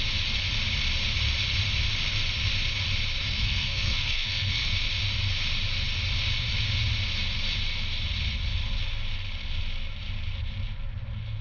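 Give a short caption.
Air and road noise rushing over a hood-mounted action camera on a C7 Corvette Z06 on the move, with the car's V8 droning low underneath.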